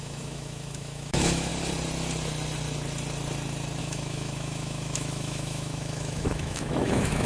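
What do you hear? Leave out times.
A vehicle engine running steadily at a low, even hum.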